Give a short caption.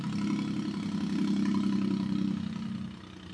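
Small tractor's engine running as it ploughs orchard soil.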